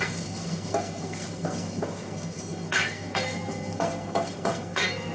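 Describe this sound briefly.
Small detergent-powder mixing machine running with a steady low hum while powder pours out of its stainless-steel discharge chute into a plastic bucket.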